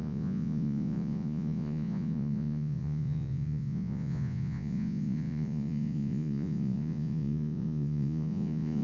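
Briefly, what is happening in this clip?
A motorcycle's engine running steadily under way, heard from the rider's own bike, over wind rush.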